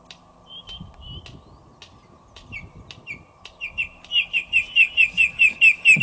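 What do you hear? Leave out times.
Red-crested korhaan calling.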